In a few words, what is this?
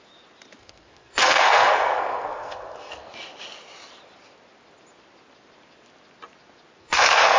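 gunshot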